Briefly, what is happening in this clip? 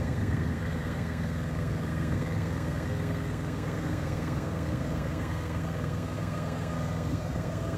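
Shibaura SL1743 compact tractor's diesel engine running steadily under load while driving a Shibaura RE2124 rotary tiller through the soil.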